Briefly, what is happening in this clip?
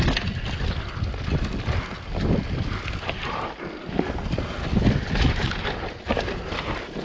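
Downhill mountain bike riding over a rough dirt trail: wind noise on the microphone and tyres on loose dirt, with the bike's chain and frame rattling and knocking over bumps.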